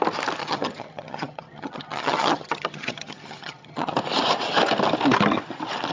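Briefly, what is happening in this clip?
Cardboard hobby box being opened and its foil-wrapped card packs handled: irregular crinkling, crunching and sharp clicks of packaging.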